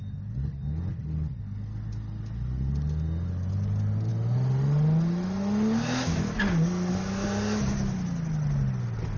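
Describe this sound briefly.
1988 Toyota Supra's 7M-GTE turbocharged inline-six with a GT35R turbo accelerating hard, heard from inside the cabin on about 8 psi of boost.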